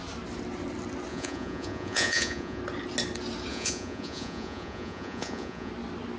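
Metal hand tools (an adjustable wrench and filter pliers) clinking as they are handled on a concrete floor: a few sharp clinks, the loudest pair close together about two seconds in, then two more over the next second and a half. A faint steady hum underneath.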